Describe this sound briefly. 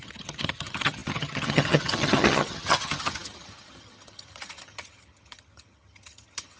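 A dry, leafless tree being pushed over by an elephant.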